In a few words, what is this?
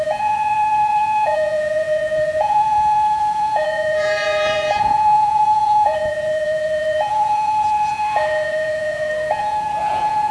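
level crossing siren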